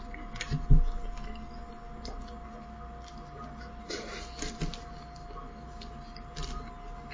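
A person biting into and chewing fast food close to the microphone: soft mouth clicks and smacks, with a soft thump about a second in. A faint steady hum runs underneath.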